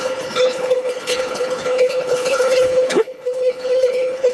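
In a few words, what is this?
animal bell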